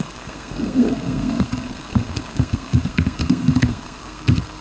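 Computer keyboard typing: a run of quick, dull keystrokes from about a second in to nearly four seconds, then two more about four and a half seconds in.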